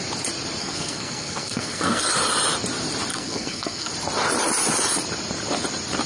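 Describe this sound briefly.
A person eating by hand: soft chewing and small wet clicks of lips and fingers in rice.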